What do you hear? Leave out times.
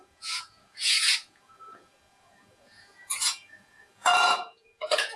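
Steel spoon scraping and clinking inside a stainless-steel mixer-grinder jar and against steel bowls, scraping out freshly ground chutney.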